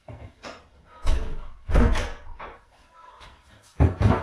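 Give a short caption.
A bothy hut's door being opened and shut: a few knocks and bangs.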